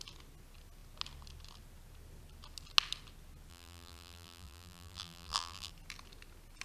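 Small handling noises in a quiet room: scattered sharp clicks and crinkles, about ten of them, with the loudest click a little over two and a half seconds in.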